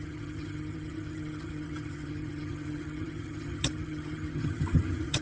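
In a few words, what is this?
computer mouse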